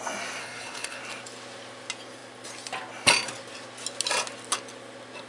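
Metal clinks, knocks and scraping from handling a stripped Briggs & Stratton Raptor 5 hp engine: the crankcase and cylinder block turned over on the workbench and the camshaft gear worked loose. A few sharp knocks, the loudest about three seconds in.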